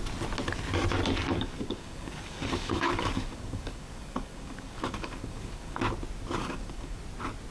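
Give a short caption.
Hands handling a linoleum block: scattered light clicks, taps and rubbing of fingers on the block and its woven jute backing.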